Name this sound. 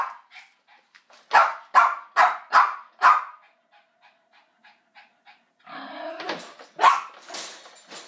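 dog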